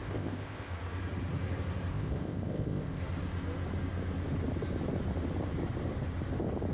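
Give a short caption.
Diesel engines of a Komatsu GD655 motor grader and a LiuGong single-drum roller running with a steady low hum. Wind rumbles on the microphone.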